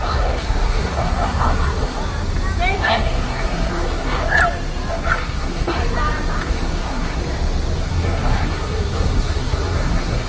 Diu Diu Dang Forest, Yilan City - Sitting on the Square
Sitting on the Square, Very hot weather, Many tourists
Sony PCM D50+ Soundman OKM II
Yilan City, Yilan County, Taiwan, 5 July 2014, 08:44